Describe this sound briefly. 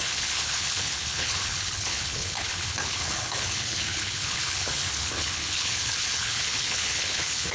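Pork and sliced ginger sizzling in a steel wok with a steady hiss, while a metal spatula stirs and scrapes, knocking against the pan in irregular sharp clinks.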